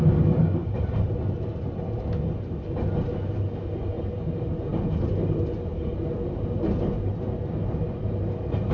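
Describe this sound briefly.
Electric train running along the line, with steel wheels squealing on the rails and occasional clicks from rail joints.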